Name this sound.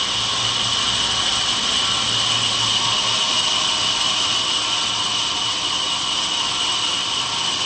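band saw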